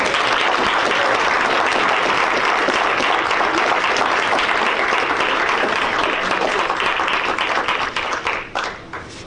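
Audience applauding: dense, steady clapping that starts suddenly and thins to a few scattered separate claps near the end.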